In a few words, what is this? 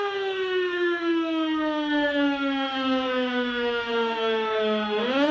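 siren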